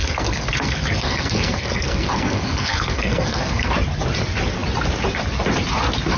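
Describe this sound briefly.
Rainwater runoff trickling and splashing faintly over gravel and pavement.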